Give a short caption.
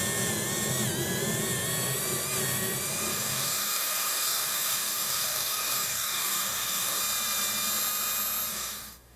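Scraping and rustling of old, crumbling foam padding being pulled off a metal seat pan and wire springs.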